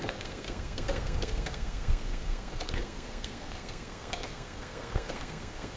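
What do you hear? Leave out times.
Typing on a computer keyboard: irregular keystrokes with short pauses between bursts.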